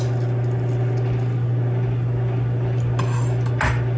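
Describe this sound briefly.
Light ticks and taps of a knife working a loaf of canned ground venison.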